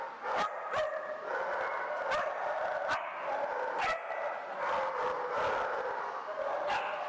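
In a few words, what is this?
dogs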